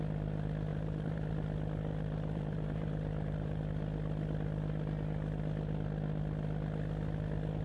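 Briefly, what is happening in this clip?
A fishing boat's engine running with a steady, unchanging drone under load while towing a capsized boat on a rope.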